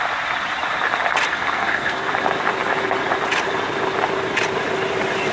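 Steady outdoor bush ambience: an even hiss, with scattered light clicks and a faint steady hum through the middle.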